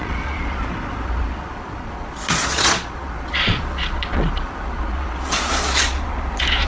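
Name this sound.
playing cards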